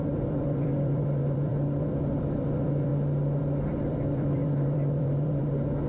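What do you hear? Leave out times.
Twin turboprop engines and propellers of a LET L-410 in cruise-descent, heard from inside the cockpit as a loud, steady drone.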